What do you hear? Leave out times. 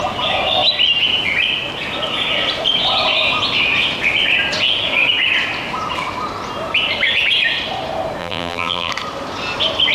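Caged songbirds singing and chirping almost without pause, several phrases overlapping.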